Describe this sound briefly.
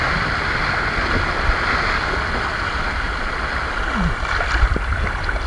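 Steady rush of water and wind as a kiteboard rides through light chop, with low rumbling and scattered short thumps.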